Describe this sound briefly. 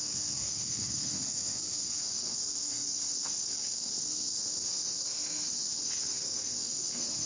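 Steady, unbroken high-pitched drone of an insect chorus.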